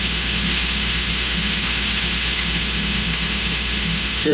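Sausages sizzling in a frying pan, a steady hiss, with a low steady hum underneath.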